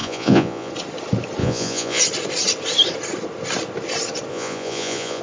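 Cloth wiping glass cleaner off oven door glass: faint rubbing strokes, a few a second, with a soft knock just under half a second in.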